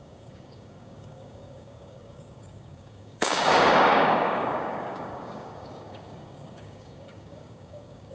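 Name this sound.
rifle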